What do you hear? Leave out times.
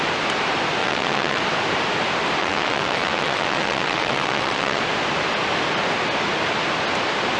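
Steady rushing of river water, an even unbroken noise with no changes in level.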